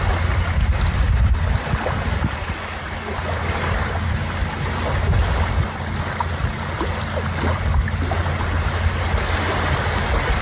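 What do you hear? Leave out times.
Small waves lapping and washing onto a sandy shore in a steady hiss, with wind rumbling on the microphone. There are a few short low thumps now and then.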